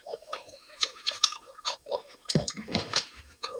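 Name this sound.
chewing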